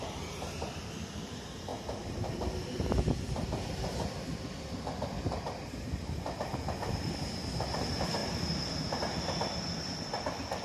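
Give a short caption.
Electric commuter train pulling away.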